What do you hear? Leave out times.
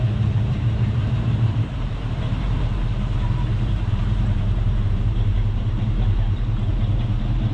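Low, steady engine rumble of a white custom classic car rolling slowly by at close range.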